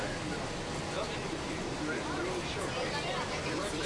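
Monorail car running, a steady low rumble from the train in motion, under indistinct chatter of passengers' voices.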